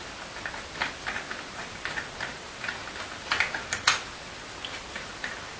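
Light, irregular clicks and taps of thin laser-cut wood pieces being handled and pressed into place on a small wooden model, with a cluster of sharper clicks about three to four seconds in.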